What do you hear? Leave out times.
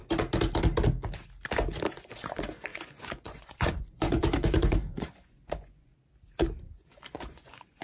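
Soft clay being kneaded, squeezed and pressed flat by hand, giving irregular sticky clicks, crackles and soft thuds.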